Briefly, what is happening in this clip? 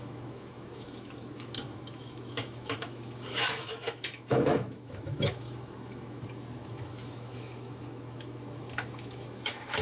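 Hands working on a stainless-steel Landis & Gyr Cardvox 2000 payphone: scattered metal clicks, knocks and clunks.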